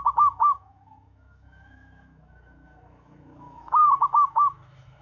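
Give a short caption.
Zebra dove (perkutut) cooing.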